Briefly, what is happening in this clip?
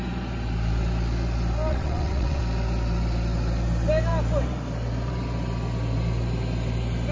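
An engine idling steadily, a low even hum that holds one pitch.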